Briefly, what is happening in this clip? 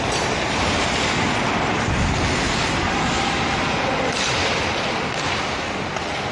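Ice hockey skates scraping and carving across rink ice.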